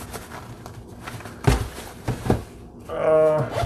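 Rustling and a couple of short knocks as a soft fabric case is handled, then a man's short, level hummed "hmm" near the end.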